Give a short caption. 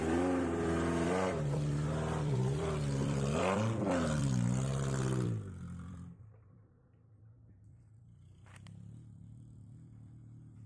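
Suzuki Jimny 4x4 engine revving hard under load as it climbs a steep off-road dirt bank, its pitch rising and dipping again and again.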